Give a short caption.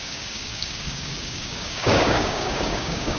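Steady rain falling.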